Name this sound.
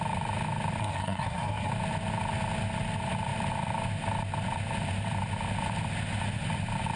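car engine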